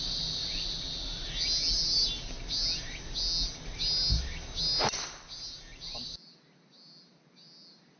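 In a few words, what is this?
insects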